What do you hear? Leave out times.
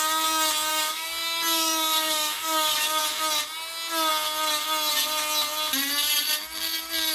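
Handheld rotary tool with an abrasive point grinding a metal part.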